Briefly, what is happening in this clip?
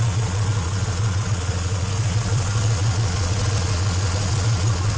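2001 Camaro Z28's LS1 V8, breathing through Flowtech headers and Y-pipe and an LS6 intake with K&N filter, idling steadily.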